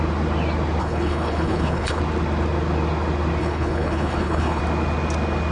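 A steady low mechanical hum with one sharp click about two seconds in.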